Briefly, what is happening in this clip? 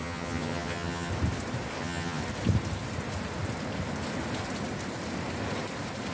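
Heavy tropical-storm rain pouring steadily.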